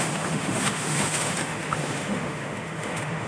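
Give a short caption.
Steady outdoor wind noise.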